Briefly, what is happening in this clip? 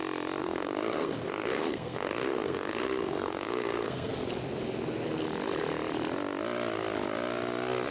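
Kawasaki KLX dirt bike's stroked single-cylinder four-stroke engine being ridden hard, revving up and dropping back again and again through the gears, heard on board.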